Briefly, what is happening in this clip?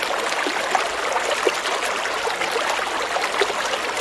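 A steady rushing, water-like noise that swells and eases.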